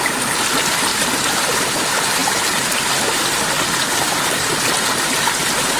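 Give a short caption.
Small mountain stream rushing and splashing over rocks in a steady, unbroken flow.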